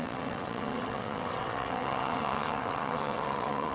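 Deltic locomotive D9009's twin Napier Deltic two-stroke diesel engines running under power as the train moves, a steady drone of many tones with a slight rising whine in the second half.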